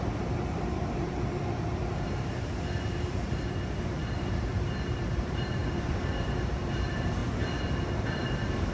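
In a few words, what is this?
train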